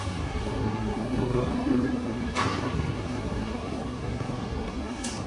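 Bus engines running in a terminal yard, a steady low rumble, with a short horn toot about two and a half seconds in.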